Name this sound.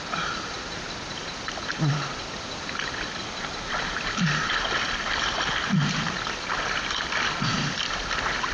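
water sloshing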